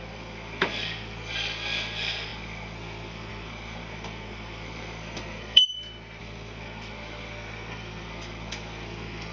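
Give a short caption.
A caique parrot scrunching and tearing a paper tissue with its beak and feet, in two long stretches of fast scratchy rustling.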